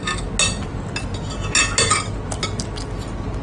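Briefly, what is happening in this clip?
Spoon and fork clinking and scraping against the dishes while eating rice: a scattering of irregular sharp clinks.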